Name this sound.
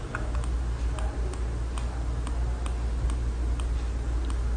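ticking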